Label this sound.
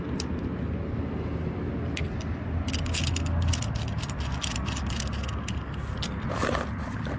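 camera mount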